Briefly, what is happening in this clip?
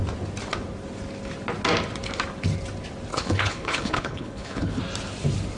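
Scattered rustles and light knocks of paper handling as a small booklet is leafed through and handled at a desk, over a faint steady hum.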